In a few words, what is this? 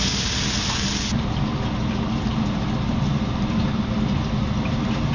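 deep fryer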